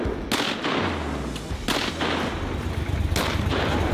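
Shotguns firing at ducks: three loud reports about one and a half seconds apart.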